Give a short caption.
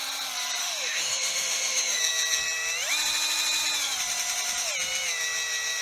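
Cordless 18 V drill-driver driving a tent's anchor screw into lake ice: a short whir.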